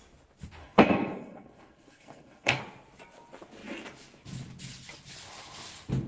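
A metal brick mould knocked down hard on a wooden pallet to release a freshly moulded brick: a sharp bang about half a second in and a second knock a couple of seconds later. Then the empty mould is scraped clean with a hand scraper, with another knock near the end.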